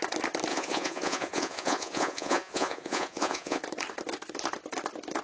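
A small group applauding, dense hand-clapping that stops abruptly at the end.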